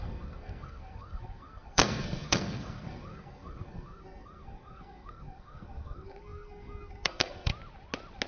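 Aerial firework shells bursting with loud booms: one right at the start and two about one and a half and two seconds in. Near the end comes a quick run of sharp crackling reports. Throughout, a siren yelps, rising and falling about three times a second.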